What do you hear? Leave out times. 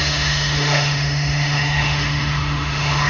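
Goosky S2 micro RC helicopter hovering: a steady buzzing whine from its electric motors and spinning rotors.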